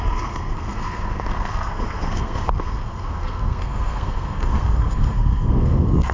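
Wind buffeting the microphone as a low, steady rumble, with a few short clicks and a louder surge of rumble near the end.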